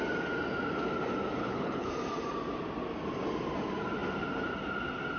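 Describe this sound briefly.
New York City subway train running through the station: a dense rumble of wheels on rail with thin, high squealing tones that drift slightly in pitch. It fades gradually as the train moves off.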